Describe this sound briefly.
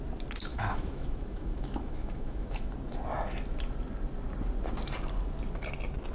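Close-miked chewing of fettuccine noodles, with irregular wet mouth clicks and lip smacks.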